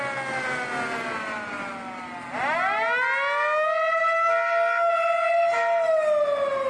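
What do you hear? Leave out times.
Sirens of a police escort wailing.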